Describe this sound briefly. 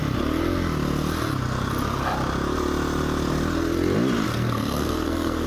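2017 KTM 350 EXC-F's single-cylinder four-stroke engine running under way on the trail, heard from the bike itself. Its pitch dips and rises with the throttle.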